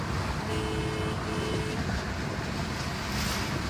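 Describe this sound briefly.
Steady road and engine noise heard from inside a car's cabin while cruising at highway speed.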